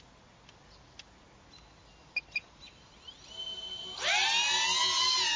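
DJI Avata FPV drone's motors spinning up for takeoff about four seconds in: a sudden loud high whine that rises in pitch, then holds, wavering with the throttle. Before it, fairly quiet with a few light clicks and two short beeps.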